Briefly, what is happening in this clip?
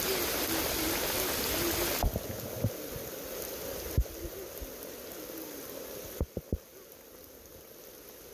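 Steady rain falling, a constant even hiss.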